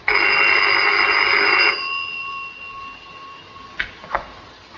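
A telephone bell rings once for about a second and a half, with a rattling ring and several steady tones that fade away after it stops. A few faint clicks follow near the end.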